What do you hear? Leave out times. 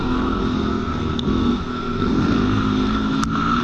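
Suzuki LTR 450 quad's single-cylinder four-stroke engine running hard on sand, its revs rising and falling with the throttle.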